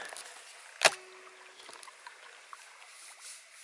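One sharp knock on the canoe's hull about a second in, with a short hollow ring after it, amid the faint dripping and swishing of a paddle working in calm water.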